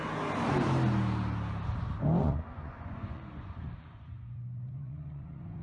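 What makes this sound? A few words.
car exhaust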